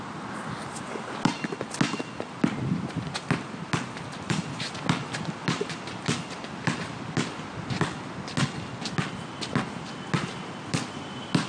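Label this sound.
basketball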